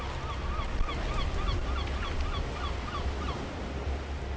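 Surf on a beach with wind rumble, and over it an animal call repeating about four times a second for roughly three seconds, each call a short rise and fall in pitch.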